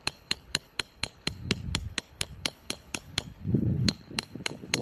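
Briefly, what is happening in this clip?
A tent peg being hammered into the ground.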